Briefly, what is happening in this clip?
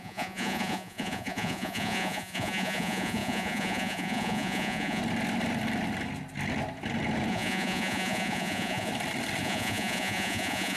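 Tractor-driven PTH Crusher 2500HD stone crusher breaking large dolerite stones.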